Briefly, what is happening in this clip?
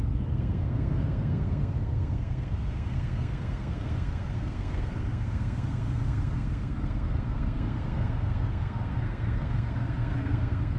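Royal Enfield Himalayan 411cc single-cylinder motorcycle engine running steadily while riding, with other motorcycles close ahead.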